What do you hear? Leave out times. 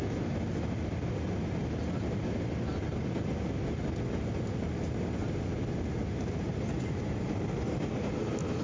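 Steady, loud cabin noise of an Airbus A319 in flight: turbofan engine and rushing airflow heard from inside the cabin beside the engine.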